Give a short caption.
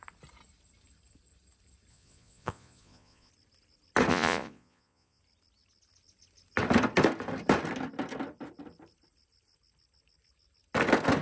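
Heavy stones dropped into a metal wheelbarrow tray, four loud crashing bursts over the first two thirds.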